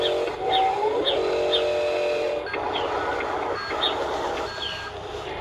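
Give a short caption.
Whine of the small electric drive motors and gearboxes of radio-controlled Huina toy construction vehicles, coming in short spurts, with the pitch gliding up now and then as a motor speeds up.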